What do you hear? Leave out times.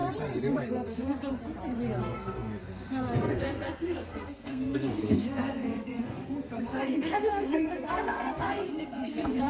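Several people talking at once: overlapping chatter of voices, with no one voice standing out.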